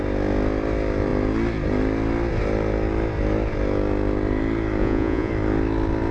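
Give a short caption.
Yamaha WR450F supermoto's single-cylinder four-stroke engine pulling steadily through a long wheelie.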